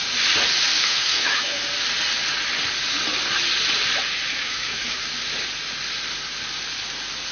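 Fried onion, diced tomatoes and curry powder sizzling in a non-stick frying pan while being stirred with a spatula. The sizzle eases a little in the second half.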